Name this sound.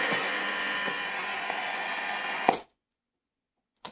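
radio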